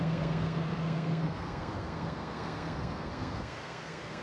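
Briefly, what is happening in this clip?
Steady low hum of the Hankyu Ferry Settsu's engines and funnel exhaust, heard on the open deck with wind rushing past.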